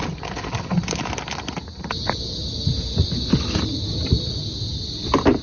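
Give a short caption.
Steady insect chorus, a continuous high-pitched trill of crickets.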